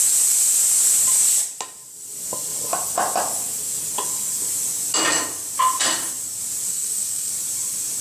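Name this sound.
frying pan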